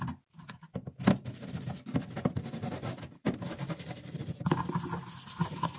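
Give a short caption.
Round-headed dish brush scrubbing a stainless steel sink spread with cleaning cream: the bristles rub back and forth over the metal in quick strokes. The sound stops briefly several times.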